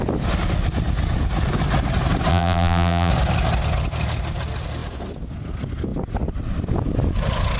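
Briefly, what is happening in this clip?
Single-engine light aircraft's piston engine and propeller running steadily close by as the plane taxis.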